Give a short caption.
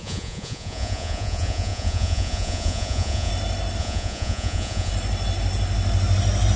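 Diesel locomotive hauling a passenger train past.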